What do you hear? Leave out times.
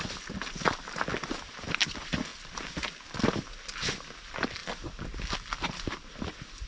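Footsteps on a dirt and rock hiking trail: many irregular short crunches and scuffs of shoes on soil and stone.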